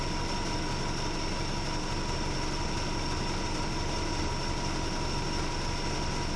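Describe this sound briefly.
A 1996 RTS transit bus's engine idling steadily, heard from inside the cabin, with a steady high-pitched whine over it.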